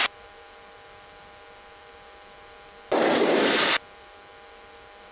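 Steady electrical hum on a Cessna 172's intercom audio feed, broken twice by a short burst of hiss, once just after the start and again for about a second near the middle.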